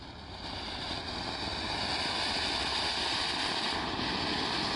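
Ashoka medium-size colourful anar (flower-pot fountain firework) spraying sparks with a steady rushing hiss. The hiss grows louder over the first three seconds, dips briefly about four seconds in, then carries on.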